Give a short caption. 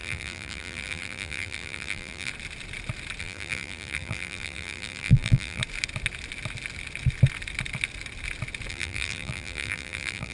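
Underwater ambience heard through an action camera's waterproof housing: a steady hiss with faint crackling, broken by a few sharp knocks.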